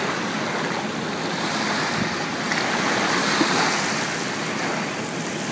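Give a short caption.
Wind and sea-water noise at sea, in three separate takes, each starting and stopping abruptly. The last take is louder, with a steady low hum under gusts of wind on the microphone.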